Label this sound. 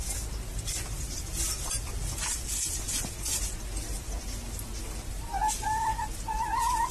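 chicken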